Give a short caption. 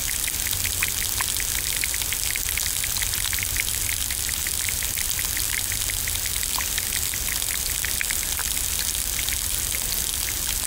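Underwater sound of a shallow muddy puddle through a hydrophone.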